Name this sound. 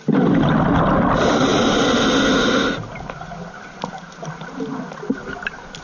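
scuba bubbles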